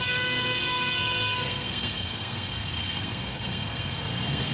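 A vehicle horn gives one steady honk of about a second and a half just after the start, over a steady wash of traffic and water noise from vehicles moving through floodwater.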